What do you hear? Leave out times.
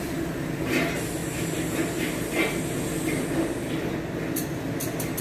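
Plastic injection moulding machines running.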